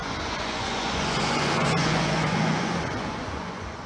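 A motor vehicle passing close by: its noise swells to a peak about halfway through and then fades, with a steady engine hum at the loudest part.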